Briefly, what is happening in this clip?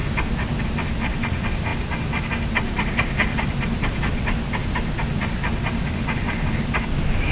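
Small brush dabbing acrylic paint onto hardboard in a rapid run of soft taps, stippling foam onto a wave crest, over a steady low hum.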